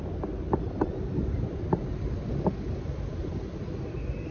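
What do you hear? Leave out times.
Steady low rumble of city street traffic heard through a handheld phone microphone.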